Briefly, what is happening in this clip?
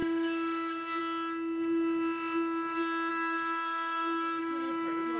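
Spindle motors of a multi-head four-axis CNC wood router running at constant speed with a steady high-pitched whine.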